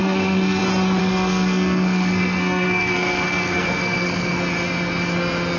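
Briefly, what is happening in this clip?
Small racing engines of radio-controlled model boats running at high, steady revs, a continuous buzzing whine.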